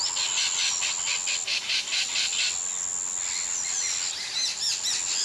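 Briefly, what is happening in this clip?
Woodland ambience.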